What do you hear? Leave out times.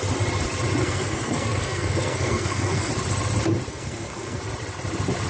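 Small motorboat's engine running steadily with a low hum, heard from inside the boat's cabin.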